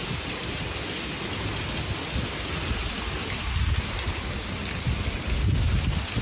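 Heavy rain pouring steadily onto the lawn, pavement and porch, with low rumbles rising through it about three and a half and five seconds in.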